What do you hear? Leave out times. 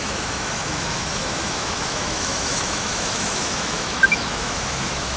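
Distant steam locomotive running slowly towards a station, a steady low rumble and hiss.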